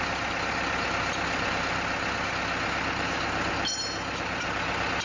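Engine of a hydraulic core drilling rig running steadily. A short metallic clink of a wrench on steel comes about three and a half seconds in.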